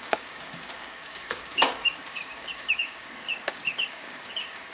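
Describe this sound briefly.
Three-week-old chicks peeping: a steady stream of short, high chirps with brief lulls, and a few sharp knocks or scuffles.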